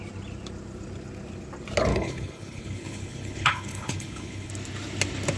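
Petrol dispenser's pump motor humming steadily while petrol runs from the nozzle into a motorcycle's fuel tank with a hissing flow. A knock about one and a half seconds in, then a few sharp clicks.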